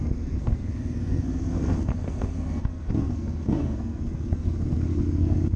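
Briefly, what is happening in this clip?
Cruiser motorcycle engine running under way, its low note stepping up and down a few times as the throttle and gears change, with wind rushing over the microphone.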